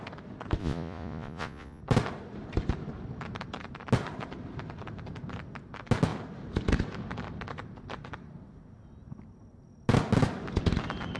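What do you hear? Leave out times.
Aerial firework shells going off in a steady sequence.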